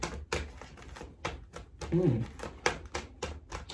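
A deck of tarot cards being shuffled and handled, giving an irregular run of crisp clicks and snaps, the loudest just before the end.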